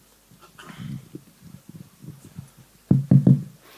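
Handheld microphone tapped three times in quick succession, sharp thumps about three seconds in, as it is checked before use. Faint low handling noise comes before the taps.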